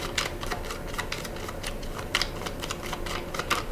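Tarot cards being shuffled and handled, a run of quick, irregular light clicks and flicks of card on card.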